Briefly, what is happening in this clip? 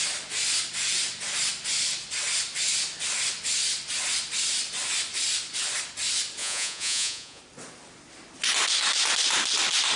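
An aerosol can of Krylon grey primer: the can is shaken, its mixing ball rattling in a steady rhythm, and this is broken by two steady hisses of spraying.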